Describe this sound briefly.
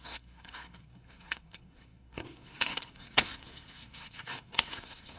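Dry corn husks being torn and peeled back by hand and ears broken off dry maize stalks: a quick run of sharp snaps, tears and dry rustles.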